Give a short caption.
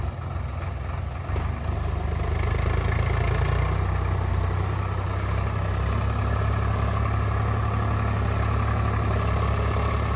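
Sonalika DI 60 tractor's diesel engine running steadily while it hauls a loaded soil trolley over a dirt track.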